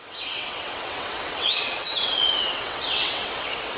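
Steady outdoor background hiss with a few short high chirps from a bird. About two seconds in, one longer whistled call rises sharply and then slides slowly down.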